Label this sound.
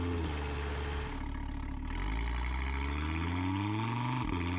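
car exhaust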